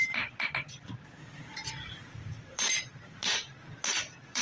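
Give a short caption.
Hand hammer striking a hot basula (carpenter's adze) head on an anvil, sharp ringing metal-on-metal blows while it is forged back into shape. A quick burst of lighter strikes, a short pause.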